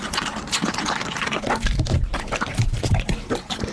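Alaskan Malamute eating raw food close to the microphone: a fast run of wet chewing and smacking clicks, with heavier low thuds about halfway through.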